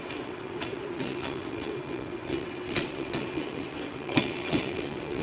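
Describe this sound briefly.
Yellow 115-series electric multiple unit approaching and passing close by, its wheels clicking over rail joints above a steady hum.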